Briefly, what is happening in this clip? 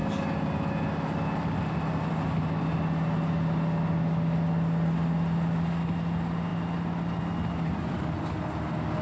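Wright Pulsar single-deck bus heard from inside the passenger saloon while cruising: a steady engine and drivetrain drone with a whine that slowly rises in pitch as the bus gathers speed.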